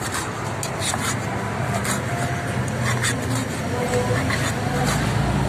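Cleaver slicing grilled pork on a round wooden chopping block: scraping cuts through the meat, with a few sharp knocks of the blade on the wood.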